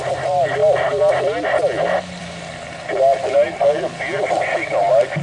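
Indistinct voices that cannot be made out, over a steady low hum that rises briefly in pitch about two seconds in.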